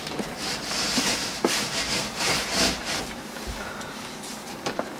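Sliding display-case door rubbing along its track as it is pushed open, with a few light knocks and rustling as items inside are handled.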